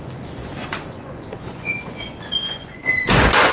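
A wooden front door swung shut, with a short squeak just before it closes with a thunk about three seconds in. Faint small clicks and squeaks come before it.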